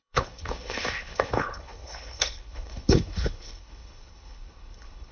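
A dog chewing on a hard object: quiet crunching with scattered clicks, the sharpest a pair about three seconds in.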